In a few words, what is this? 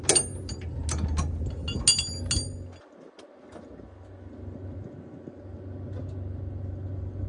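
truck engine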